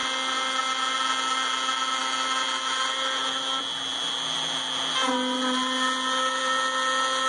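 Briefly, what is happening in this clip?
Router spindle on a MillRight Mega V CNC machine running at its lowest speed setting, dry-milling an aluminum plate without coolant: a steady high-pitched whine mixed with cutting noise.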